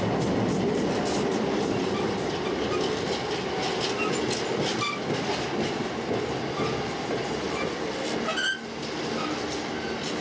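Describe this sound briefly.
A long freight train of car-carrier wagons rolling past, the wheels clacking over rail joints.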